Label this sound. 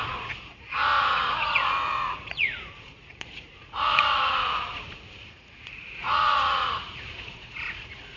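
crow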